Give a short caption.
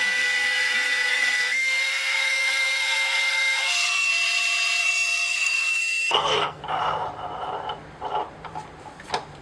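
Mini lathe running with a steady high-pitched whine as a tool cuts into a spinning steel rod, the pitch stepping slightly a few times.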